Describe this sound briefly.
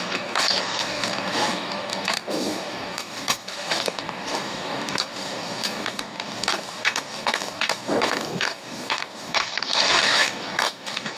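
Hockey stick blade scraping along asphalt and clacking against a street hockey ball. There are many short, sharp clacks.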